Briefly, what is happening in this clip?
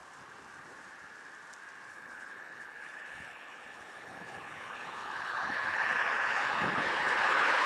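A car passing fast.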